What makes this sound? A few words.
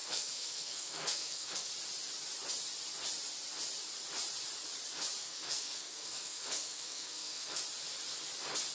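spray gun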